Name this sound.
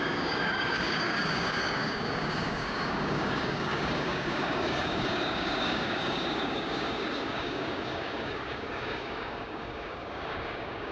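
aircraft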